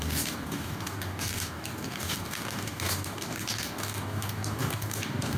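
Foil booster-pack wrapper crinkling and crackling in the hands as fingers work at its top edge to tear it open.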